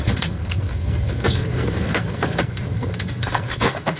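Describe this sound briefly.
Clicks and knocks of a Honda Click scooter's plastic front body panels being pulled loose by hand, over a low steady hum.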